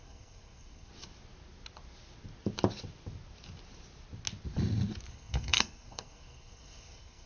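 Nail-stamping tools working a metal stamping plate: a plastic scraper dragged across the plate, then a rectangular stamper pressed onto the design. A few short clicks and scrapes begin about two and a half seconds in, with a soft dull knock and a sharper click a little later.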